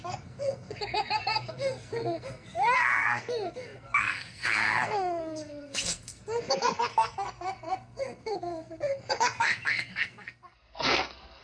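A baby laughing in repeated bursts, with a couple of higher squealing laughs. About a second before the end comes one short, sharp dog sneeze.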